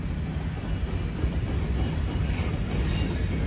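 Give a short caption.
Freight train of covered hopper cars rolling slowly past, a steady low rumble of wheels on rail with high-pitched wheel squeal.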